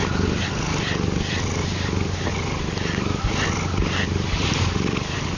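Domestic cat purring faintly and steadily while being stroked under the chin.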